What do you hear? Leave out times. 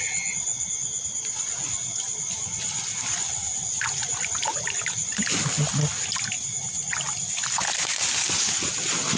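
Steady high chirring of crickets in wet grass at night, with a few short chirps now and then.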